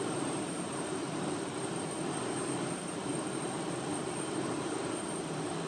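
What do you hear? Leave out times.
Steady, unbroken whirring hum with a faint constant high-pitched whine from a motorised display turntable.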